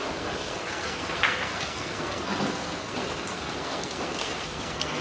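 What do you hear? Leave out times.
Steady rain falling, an even hiss throughout.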